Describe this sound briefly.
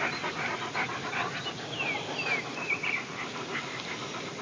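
Shiloh Shepherd dogs panting faintly in quick, rhythmic breaths, with a few short, high squeaks that fall in pitch.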